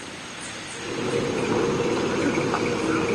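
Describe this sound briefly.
Rainforest ambience: insects buzzing steadily at a high pitch, with a few short high chirps.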